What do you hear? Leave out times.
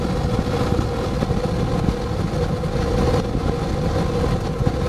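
Steady road and engine noise heard inside a moving car: an even rumble with a constant hum.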